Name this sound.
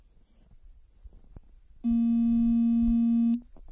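tone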